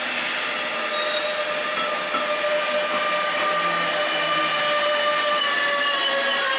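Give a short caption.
Electric Regional-Express train of double-deck coaches running past: its wheels click over rail joints in quick groups.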